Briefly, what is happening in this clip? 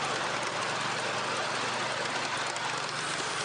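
Polly 5 5-inch gauge live-steam locomotive running, a steady noisy rush of exhaust and wheels on the rails.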